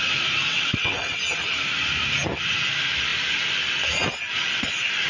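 Handheld angle grinder with an abrasive disc running at speed, with a steady high whine, as it grinds a metal bypass tube. Three short bursts of harsher grinding come about half a second in, near the middle and about three and a half seconds in, as the disc bites into the pipe.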